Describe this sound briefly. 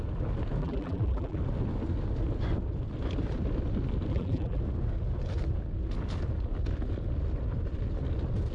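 A heavy, steady rumble of wind buffeting the microphone while riding a bike down a rough trail, mixed with tyre and frame rattle. Sharp knocks come through several times from bumps in the ground.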